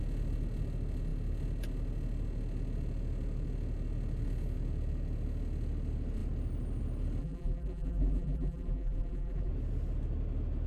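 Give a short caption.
Steady low engine rumble of slow-moving city traffic, with coach buses and cars idling close alongside.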